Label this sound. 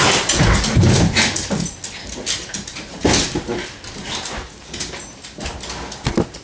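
dog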